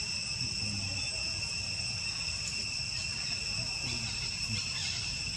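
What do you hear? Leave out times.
Steady insect chorus: a constant high shrill held on a few fixed pitches, over a low rumble of background noise.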